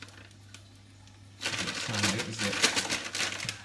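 Pieces of pulled Oumph dropping from a pouch into a frying pan of hot oil and sizzling, starting suddenly about one and a half seconds in and crackling with many small spits: the oil is hot enough to fry.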